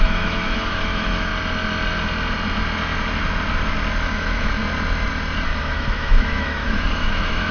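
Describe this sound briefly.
Sport motorcycle engine running at a fairly steady pitch while the bike is ridden along the road, heard from a camera mounted on the bike, with wind rumbling on the microphone.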